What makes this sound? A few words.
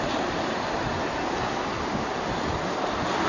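splashing water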